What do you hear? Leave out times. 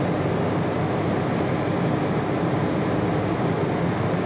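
Steady cabin roar of an Embraer 175 airliner climbing after takeoff: the noise of its turbofan engines and the airflow, heard from a seat over the wing, with a faint steady hum inside it.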